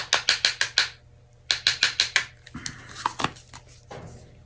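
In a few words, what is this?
tapping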